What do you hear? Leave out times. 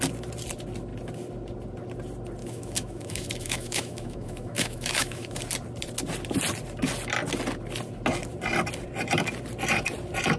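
Paper-backed foundation-pieced quilt blocks being handled and pinned: the foundation paper rustles and crinkles in short irregular bursts.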